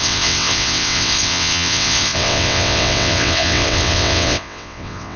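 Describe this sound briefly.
Asparagus sizzling in hot oil in a nonstick frying pan while a wooden spatula turns it, with a few sharp taps of the spatula against the pan.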